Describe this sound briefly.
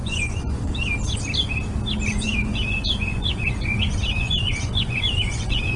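Many birds chirping and twittering at once in a dense, unbroken evening chorus, over a steady low hum.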